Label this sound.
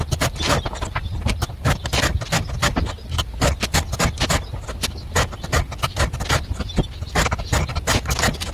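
chainsaw file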